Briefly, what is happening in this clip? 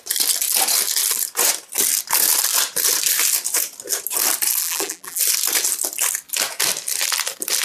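Aluminium foil crinkling and crumpling in irregular crackly bursts as it is pressed, folded and wrapped by hand into a small cup.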